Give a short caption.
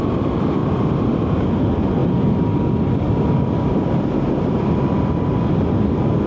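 Motorcycle riding at a steady speed: a steady mix of engine and wind noise.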